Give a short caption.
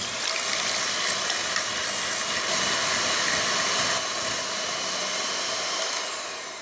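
Electric hand mixer running, its twin beaters whisking egg whites to a froth in a glass bowl.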